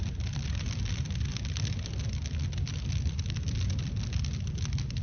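Wood bonfire of stacked sticks burning, with a steady scatter of crackles and pops over a low rumble.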